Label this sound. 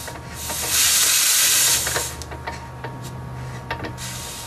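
compressed air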